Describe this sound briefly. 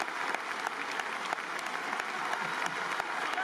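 A large opera-house audience applauding steadily, with a few voices calling out in the crowd.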